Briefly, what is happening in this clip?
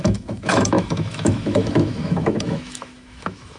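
Handling noise from fitting a boiler's brass diverter valve.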